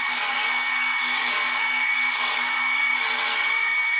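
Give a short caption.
A cutter spinning in a machine spindle bores a counterbore into a steel plate, with a steady high whine over the running noise.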